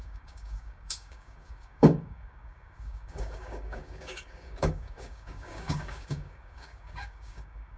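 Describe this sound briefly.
Gloved hands opening a sealed trading-card box: light rustling of plastic wrap, cardboard and paper, with a few sharp knocks as the box is handled.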